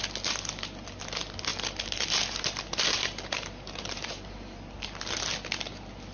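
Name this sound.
packaging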